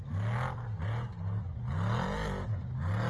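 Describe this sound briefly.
Loud vehicle engine revving hard, its pitch rising and falling again and again.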